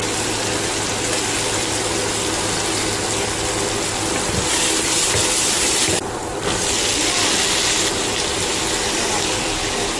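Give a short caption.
Potato sticks and small prawns frying in oil in a non-stick wok, a steady sizzle.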